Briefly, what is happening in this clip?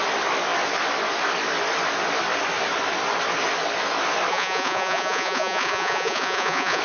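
Small rocky stream running over stones in shallow riffles.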